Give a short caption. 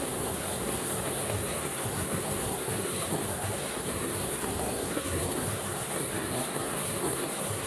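Steady, unbroken rush of a waterfall splashing into a creek pool.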